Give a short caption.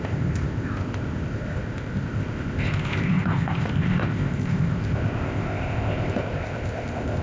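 Cooking at a small electric hot pot: utensils and the glass lid clink and knock against the pot over a steady low hum.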